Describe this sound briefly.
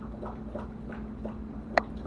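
A dog eating from a plastic bowl in a raised feeder: irregular crunching and clicking of chewing.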